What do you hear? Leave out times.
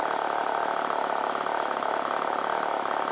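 Tartan 22 cc two-stroke engine on a test stand running steadily at an even speed, turning a propeller.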